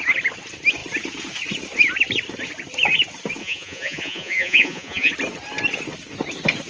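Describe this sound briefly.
A flock of month-old hybrid turkey poults, a Bourbon Red × Black Spanish cross, peeping continuously in many short high chirps. Frequent small clicks of beaks pecking feed in a wooden trough run underneath.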